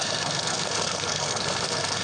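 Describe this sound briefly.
Atlas lathe running steadily while a twist drill fed from the tailstock bores into a stainless steel bar held in a collet.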